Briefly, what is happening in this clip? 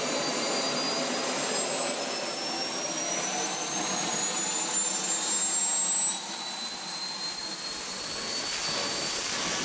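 Kingtech K-180 model jet turbine running on diesel. It makes a high whine over a steady rush of exhaust.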